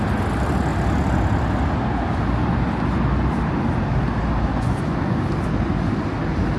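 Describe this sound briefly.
Street traffic noise: cars passing on a city road, a steady rumble and hiss with no single event standing out.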